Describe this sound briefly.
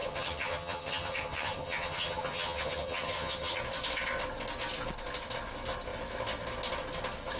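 Water running and splashing into a kitchen sink as hair is rinsed with water poured from a plastic cup.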